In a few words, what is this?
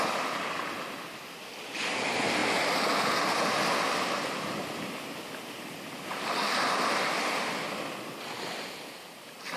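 sea waves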